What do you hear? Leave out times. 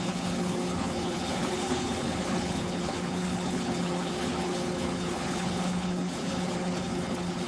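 Mobile concrete batching plant's machinery running with a steady engine hum over a hiss, as wet concrete is discharged down its chute into a block mould.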